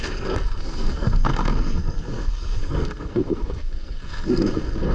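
Wind buffeting the microphone of a kayak-mounted action camera, with a few short splashes of water from the kayak paddle.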